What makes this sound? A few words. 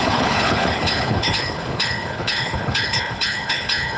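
crossing bell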